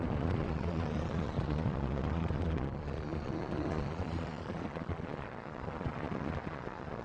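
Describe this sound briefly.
Cars driving at speed through a road tunnel: a steady, loud mix of engine and exhaust noise with road roar, the sound enclosed by the tunnel.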